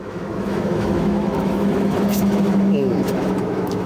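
Steady vehicle engine drone with a low, even hum, growing a little louder after the first half second.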